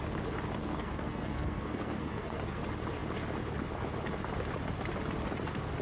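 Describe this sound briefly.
Hooves of Icelandic horses on a dirt track, a dense, irregular crackly patter, over a steady low hum.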